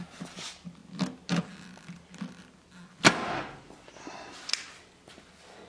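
Glue-tab dent puller being pulled on a car's sheet-metal fender: a few light clicks, then one sharp pop about three seconds in as the tab is yanked.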